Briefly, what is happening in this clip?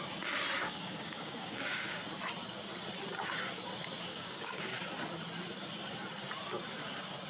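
Steady high-pitched insect chorus drones throughout.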